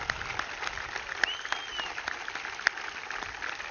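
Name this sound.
crowd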